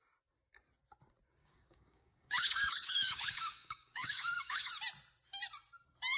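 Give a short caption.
A dog-toy squeaker, pulled out of a stuffed animal, being chewed by a corgi.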